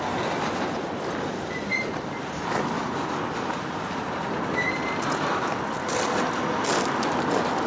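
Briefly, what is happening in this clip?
Loaded freight cars rolling past at a crawl as the train slows to a stop.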